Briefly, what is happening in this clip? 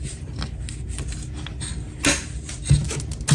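Gloved fingers handling and pressing small plastic interior parts into a die-cast model car body.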